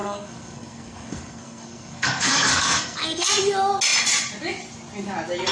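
Dishes and pots clattering on a kitchen counter, loudest in a run of sharp clatter from about one and a half to four seconds in. A child's high voice is heard briefly at the start.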